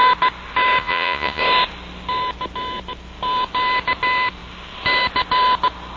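Morse code beeps received on a shortwave radio (Icom IC-R8600): a single steady-pitched tone keyed on and off in dots and dashes, with a low hum and faint hiss between the beeps.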